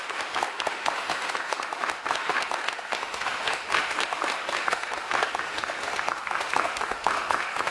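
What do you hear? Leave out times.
Audience applauding.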